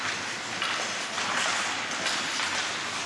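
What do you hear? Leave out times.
Ice hockey play in a rink.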